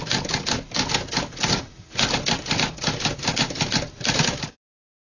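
Typewriter typing: a quick run of key strikes, several a second, with a short pause about one and a half seconds in, followed by one louder strike. The typing stops about four seconds in.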